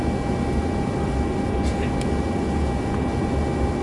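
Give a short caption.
Steady drone of a jet airliner in flight heard inside the passenger cabin: engine and rushing-air noise, heaviest in the low end, with steady whining tones held above it. A few faint clicks.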